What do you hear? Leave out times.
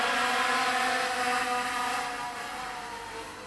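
Quadcopter with Avroto 770kv brushless motors on a 4S battery, its propellers whining in flight.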